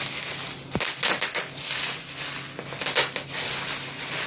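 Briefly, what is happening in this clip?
Bubble wrap rolled into a sausage and twisted in the hands, its bubbles popping in irregular clusters of sharp cracks with crinkling plastic in between. It is meant to sound like fireworks.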